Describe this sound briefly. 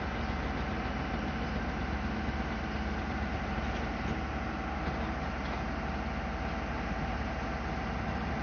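Tata Hitachi 200 excavator's diesel engine running steadily under the machine's own power as it drives off a flatbed trailer.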